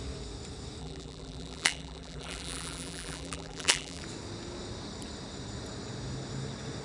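Two sharp clicks about two seconds apart, with a short high hiss between them, over a steady faint background.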